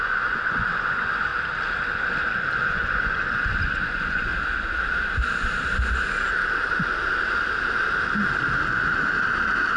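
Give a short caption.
Scuba diver breathing underwater, heard through a GoPro housing.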